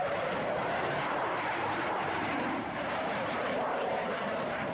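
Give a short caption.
Twin-engine delta-wing fighter jet manoeuvring in a flying display.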